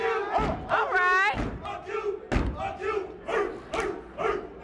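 Step team stamping boots on a wooden stage in a steady rhythm, about two stomps a second, while the crowd shouts and yells, with one loud high yell a little over a second in.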